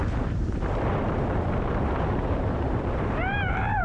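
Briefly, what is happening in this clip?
Wind buffeting the microphone of a board-mounted camera on a moving windfoil board: a loud, steady rumbling roar.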